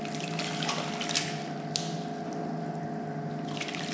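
Hot water sloshing and splashing in a turkey-fryer scalding pot as a chicken held by its feet is dunked in and out, the scald that loosens its feathers for plucking. A steady hum runs underneath.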